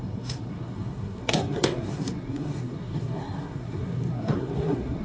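A steel spoon knocking and scraping against a small glass bowl as ginger-garlic paste is tipped in onto the spices: a handful of sharp clicks in the first two and a half seconds, over a steady low hum.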